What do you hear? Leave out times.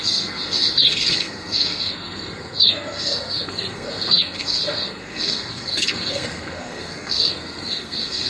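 Small garden birds calling and singing.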